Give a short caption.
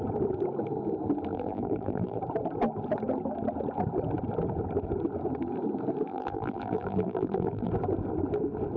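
Underwater ambience picked up by a submerged camera: a steady, muffled rush of moving water with scattered faint clicks.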